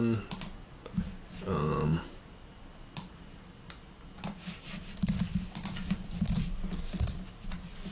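Typing on a computer keyboard: a run of quick keystrokes starting about two and a half seconds in, busiest in the second half. Before that there are two short vocal sounds.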